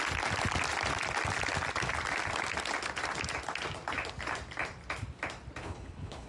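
Audience applauding, dense at first, then thinning to a few scattered claps that die out near the end.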